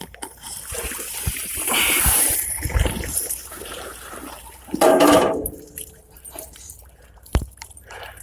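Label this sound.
well bailer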